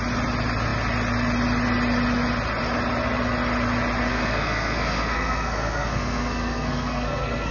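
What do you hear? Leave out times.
A New Holland TS6.125 tractor's diesel engine running steadily as the tractor drives slowly, with a steady low hum.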